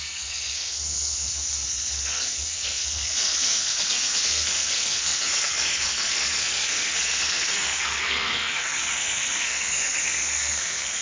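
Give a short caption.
High-pressure gun of a battery-driven, diesel-heated steam cleaner jetting hot water, a continuous loud hiss over a low steady drone from the machine.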